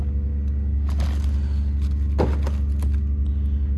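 Steady low engine drone of a septic pumping truck, with a few short rustles and knocks of frozen food packages being moved in a chest freezer.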